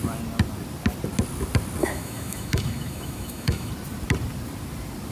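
A series of about nine sharp knocks or thumps at uneven spacing, several of them loud, which stop a little over halfway through.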